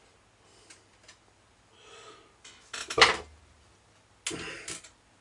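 Screwdriver clicking and scraping against a small metal mechanism while prying off a retaining clip: a few light ticks, a short scrape, a sharp metallic click cluster about two and a half seconds in (the loudest), a longer scrape a little later and one more click near the end.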